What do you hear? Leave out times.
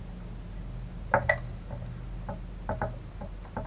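Scattered small clicks, taps and brief rustles of hand tools and small RC truck parts being handled on a workbench, over a low steady hum.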